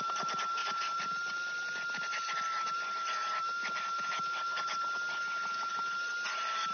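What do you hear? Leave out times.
Vacuum cleaner running with a steady high whine while its hose nozzle is worked over car floor carpet, with many small crackles and clicks throughout.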